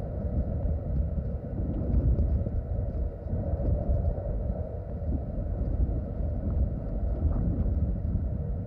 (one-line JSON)
{"title": "Gdańsk, Poland - śluza most", "date": "2015-12-05 12:05:00", "description": "contact mic recordings of the bridge, cars passing by\nśluza i most nagrana mikrofonami kontaktowymi", "latitude": "54.31", "longitude": "18.92", "timezone": "Europe/Warsaw"}